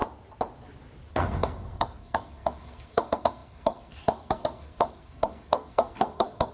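Chalk tapping and clicking on a blackboard while writing, in quick irregular strokes of several clicks a second. A short rustling noise comes about one and a half seconds in.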